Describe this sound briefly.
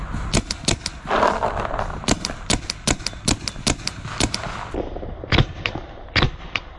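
Paintball markers firing.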